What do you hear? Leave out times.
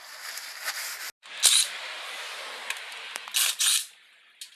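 Cordless drill undoing an automatic transmission's sump-pan bolts, running in a dozen or so short loud bursts over a steady background hiss.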